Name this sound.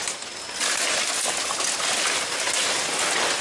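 tree branches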